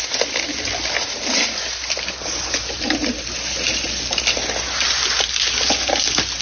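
African elephants feeding on dry grass and brush: faint rustling, tearing and crackling as they pull up and chew dry vegetation, with scattered small snaps.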